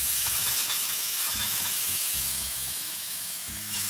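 Shrimp and hogao (tomato-onion sofrito) sizzling steadily in oil in a very hot frying pan.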